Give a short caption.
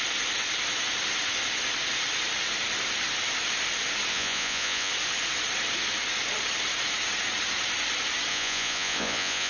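Band sawmill running without cutting: a steady machine noise with a strong hiss.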